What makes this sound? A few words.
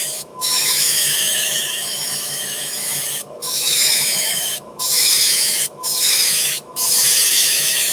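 airbrush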